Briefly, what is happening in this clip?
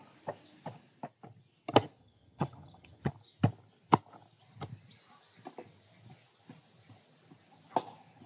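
Outdoor kitchen work.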